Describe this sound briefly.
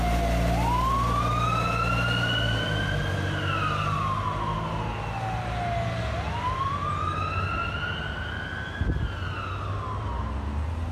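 Fire tanker truck's siren wailing in slow rising and falling sweeps.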